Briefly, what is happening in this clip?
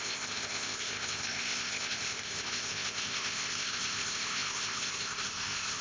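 18V brushless cordless rotary tool spinning a tungsten carbide burr in the aluminium intake port of a Predator 212 cylinder head.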